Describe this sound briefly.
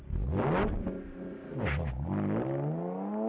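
Audi S4 B8's supercharged 3.0-litre V6 through a Miltek non-resonated cat-back exhaust, revved in quick blips several times with steady running in between.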